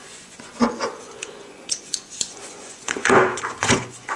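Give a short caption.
Sharp clicks and knocks of a United Cutlery Rampage folding knife being handled, closed and set into its cardboard box on a wooden tabletop.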